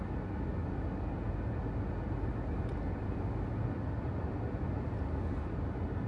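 Steady low rumble of a car driving in city traffic: engine and tyre noise with no distinct events.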